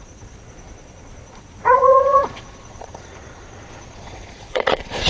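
A hunting dog close by gives one short, even-pitched whine about two seconds in. Near the end come a few sharp knocks and rustling from gear being handled close to the camera.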